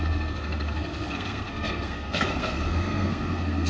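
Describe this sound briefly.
LNG-fuelled Peterbilt 320 garbage truck's engine running, its level swelling and easing several times, with scattered knocks and clanks.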